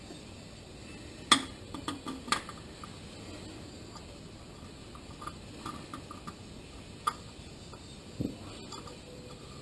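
Scattered light clicks and taps as a spin-on oil filter is turned by hand onto the engine's filter mount, with the sharpest click about one and a half seconds in and a dull thump near the end.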